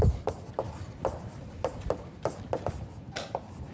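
Chalk writing on a blackboard: a string of sharp, irregular clicks as the chalk strikes the board with each stroke of a word.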